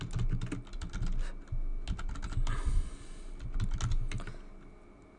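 Typing on a computer keyboard: a quick, uneven run of keystrokes entering an email address, which stops about four and a half seconds in.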